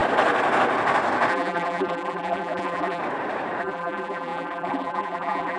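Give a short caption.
Steam locomotive L-3653, a Soviet L-class 2-10-0, passing with its passenger coaches, wheels clattering over the rail joints.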